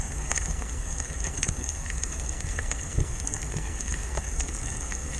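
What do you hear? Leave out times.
Underwater ambience heard through an action camera's waterproof housing: a steady low, muffled rumble with frequent small clicks and crackles scattered throughout.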